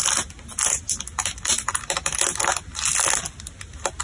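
Clear plastic packaging around a rolled diamond painting canvas crinkling in short, irregular crackles as fingers pick at it to find the loose end of the wrapping.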